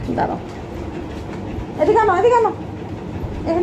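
A woman's voice in two short stretches of speech, about two seconds in and again near the end, over a steady low background rumble.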